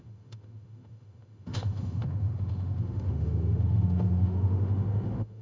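Loud low vehicle rumble heard from inside a car. It starts suddenly about two seconds in, swells a little, and cuts off abruptly near the end.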